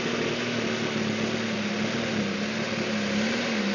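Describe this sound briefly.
Diesel pulling tractor at full throttle dragging a weight-transfer sled, belching black smoke, its steady engine note carrying a high whistle.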